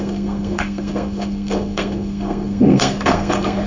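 A few sharp plastic clicks and knocks from a vacuum hose handle fitting being worked by hand: the click ring won't click into place because a stray bit of plastic is in the way. A steady low hum runs underneath.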